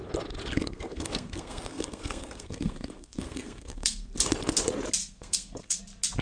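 Close-miked drinking of Red Bull from a can: sips and swallows with many small sharp wet clicks and crackles.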